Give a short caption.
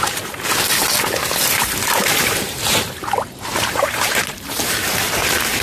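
Hands groping in wet mud and pulling through water hyacinth: irregular squelching, splashing and leaf rustling, full of short crackles.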